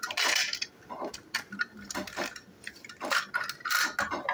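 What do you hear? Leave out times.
Hard plastic clicks, taps and rubbing from a Plarail toy locomotive being handled, its body shell being fitted back onto the battery chassis. The clicks come at irregular intervals, with no motor running.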